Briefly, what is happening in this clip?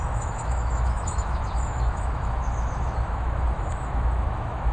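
Wind rumbling on the microphone in an open field.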